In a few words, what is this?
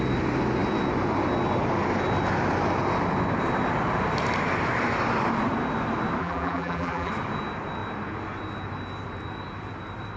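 vehicle engine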